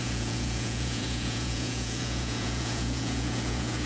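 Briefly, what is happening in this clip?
Arc welding on a steel ship hull: a steady crackling hiss, over a low hum from an engine running nearby that pulses evenly.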